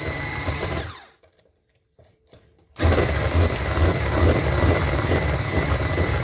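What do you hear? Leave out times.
Electric hand mixer beating a chocolate cake batter, its motor running with a steady high whine.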